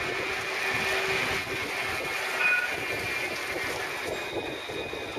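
A Luas tram (Alstom Citadis) passes close by on its street track: a steady electric-drive tone and the rumble of steel wheels on rail. A brief high tone sounds about halfway, when the passing sound is at its loudest.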